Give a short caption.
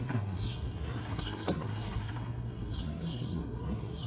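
Wild songbird chirping short calls over and over against a steady low outdoor rumble.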